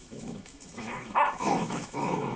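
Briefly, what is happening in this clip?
Kangal puppies play-fighting.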